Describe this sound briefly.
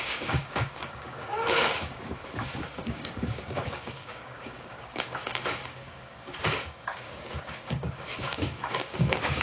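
Kittens playing.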